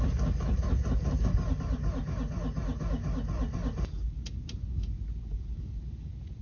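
Force Gurkha's diesel engine being cranked by its starter on a very weak battery in extreme cold, with a steady rhythmic chug. It does not catch, and the cranking stops abruptly about four seconds in.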